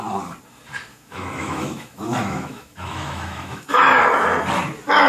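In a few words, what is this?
dog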